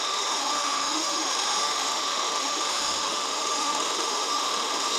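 Jet engines of a Boeing 767 airliner on final approach to land: a steady high whine over a rushing hiss.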